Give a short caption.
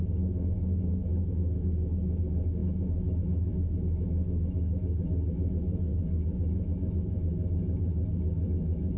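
2013 Chevrolet Silverado's V8 with a stage 2 cam idling steadily on a cold start, heard at the exhaust tip of a cat-deleted straight-pipe system with a Flowmaster muffler. The cam gives only a little chop, which the muffler largely covers.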